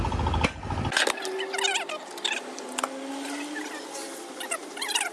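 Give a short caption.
A steady low machine rumble, slowly growing louder, with a few sharp metal knocks.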